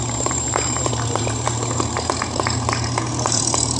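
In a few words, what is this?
applause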